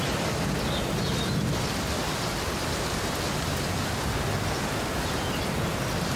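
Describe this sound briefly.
Artificial rain falling steadily, a constant hiss of water pattering on surfaces, with heavier low rumbling spells now and then.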